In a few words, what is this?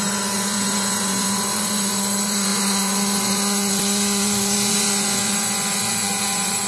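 CNC router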